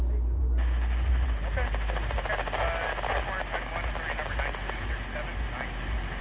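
A railway radio scanner keys up about half a second in, and a hiss of open-channel static with faint garbled voice runs on until the next transmission starts. Under it is the low rumble of GO Transit bi-level coaches rolling past.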